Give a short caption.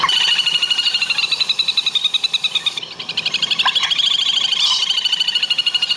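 Recorded bird calls played loud through a pair of Titan 10 W horn tweeters during a sound test of these night-bird lure speakers. Rows of short, sharp calls are broken by three long trills, and the speaker calls the sound piercing enough to hurt the ears.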